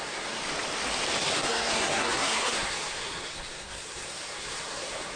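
Ocean surf breaking and washing up the sand, swelling about one and a half seconds in, with wind buffeting the microphone.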